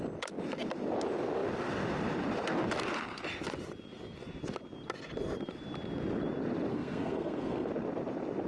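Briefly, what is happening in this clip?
Wind rushing over a parachutist's camera microphone during canopy flight, as a steady loud buffeting that swells and eases.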